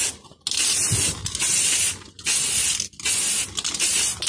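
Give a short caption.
Aerosol spray can of gloss black paint hissing in a long run of short bursts with brief gaps between them, laying down the first coat.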